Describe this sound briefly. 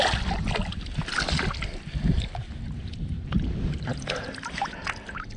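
Water lapping and gurgling, with scattered small clicks and knocks over a steady low rumble.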